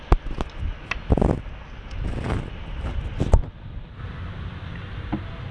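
Hands tearing a potato-stuffed paratha over a ceramic plate: scattered taps, knocks and rustles, the loudest knock about three and a half seconds in, then a steadier background noise with a low hum.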